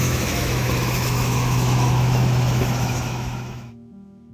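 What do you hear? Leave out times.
Diesel locomotive's engine running loud under power as it moves along the platform.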